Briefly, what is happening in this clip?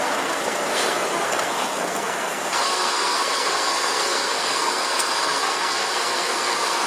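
Diesel buses pulling away and turning, one of them a MAN coach, heard in several short clips joined by cuts.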